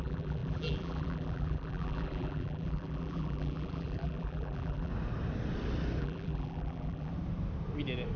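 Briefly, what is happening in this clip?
Busy city street traffic: cars and motorcycles passing close by in a steady roadway rumble.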